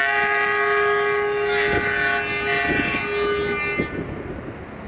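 Air horn of a 060-DA (Sulzer LDE2100) diesel-electric locomotive sounding one long blast of about four seconds, which starts and stops abruptly. A second, higher horn tone joins about a second and a half into the blast, making a two-tone chord.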